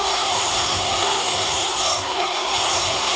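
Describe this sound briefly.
Electric angle grinder with a flap disc grinding the cutting edge of a steel lawn mower blade to sharpen it: a steady motor whine under the rasp of the grinding.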